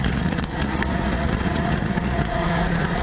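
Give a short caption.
A front-wheel-drive dirt-track race car's engine heard from inside the cockpit at racing pace, its revs falling and climbing again and again.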